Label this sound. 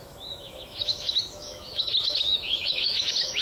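songbird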